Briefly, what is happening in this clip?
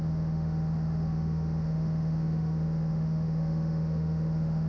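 Cessna 150's four-cylinder Continental O-200 engine and propeller droning steadily in flight, heard from inside the cockpit.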